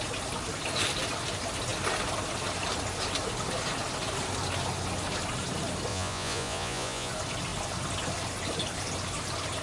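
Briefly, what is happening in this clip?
Steady trickle and splash of water running through an aquaponics grow bed.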